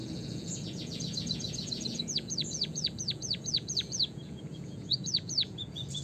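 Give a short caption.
White-headed munia singing.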